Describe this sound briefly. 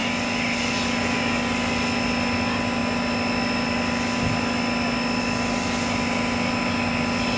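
1800 psi, 2 gpm Caterpillar-branded Active pressure washer with its five-piston CAT pump running steadily while a foam cannon sprays: a steady hum under the hiss of the spray, which swells briefly several times.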